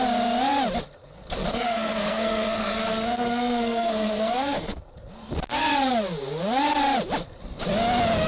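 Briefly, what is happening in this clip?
Crusader GT2 quadcopter's electric motors and propellers buzzing, heard from its onboard camera, the pitch swinging up and down with the throttle. The sound cuts out briefly several times as the throttle is chopped for flips.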